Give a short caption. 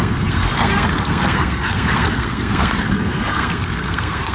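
Wind buffeting the microphone over a steady wash of rain and floodwater, with many small irregular splashes.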